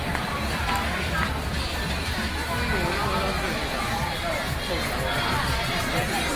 Minsheng Rd., 羅東鎮集祥里 - Night Market
walking in the Night Market, Traffic Sound